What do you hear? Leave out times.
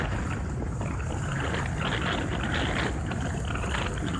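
Steady rumble of a vehicle driving, tyre and engine noise with wind on the microphone, swelling into louder rushes of noise at times.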